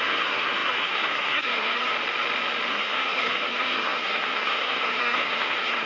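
Metal lathe running steadily under power with its threading gear train engaged, an even mechanical whirr, while a single-point tool takes a pass cutting a left-hand modified square thread on a long feed screw.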